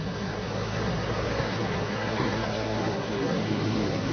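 A vehicle engine running steadily, a low, even drone that holds one pitch.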